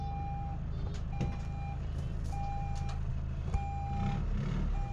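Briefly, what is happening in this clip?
Zamyad pickup truck reversing slowly with its engine running low and steady.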